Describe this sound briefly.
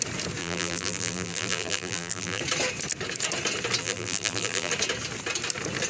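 Horse-drawn cart rolling along a paved road behind a walking draft mare: a steady, dense rattle of many small clicks.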